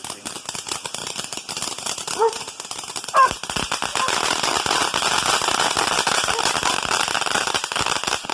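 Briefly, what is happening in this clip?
Ground fountain firework spraying sparks.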